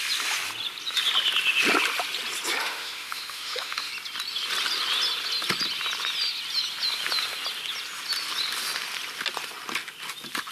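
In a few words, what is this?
birds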